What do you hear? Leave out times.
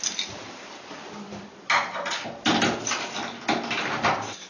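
Keys jangling and a door's lock and lever handle being worked: a run of light metallic clicks and jingles.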